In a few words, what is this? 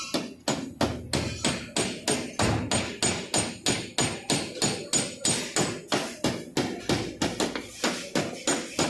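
hammer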